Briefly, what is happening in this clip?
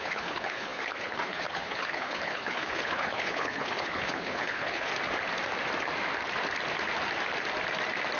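Large theatre audience applauding, dense steady clapping that keeps up without a break.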